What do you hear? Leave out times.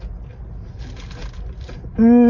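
Soft chewing of a cheeseburger and the crinkling of its paper wrapper as it is folded back around the burger.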